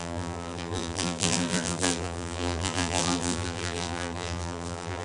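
Knife cutting along a whole salmon's backbone, snipping through the small belly bones: a run of faint crackling clicks, busiest between about one and three and a half seconds in.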